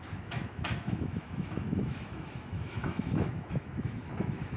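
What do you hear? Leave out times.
Handling noise from work on a wooden, glass-sided analytical balance case: an irregular low rumble with a few light knocks and clicks.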